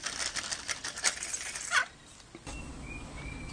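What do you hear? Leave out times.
Hand-cranked Lego Technic governor model: plastic gears and axles rattling with a dense stream of fast clicks.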